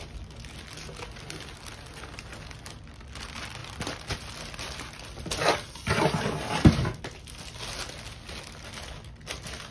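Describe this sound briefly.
Plastic packaging crinkling and rustling as a handbag in a clear plastic bag and white wrapping is handled, lifted out of a cardboard box and pulled open. A few sharp knocks stand out.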